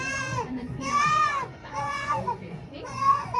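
Five-month-old baby crying in a run of high, arching wails, about four in quick succession, upset just after having her ears pierced.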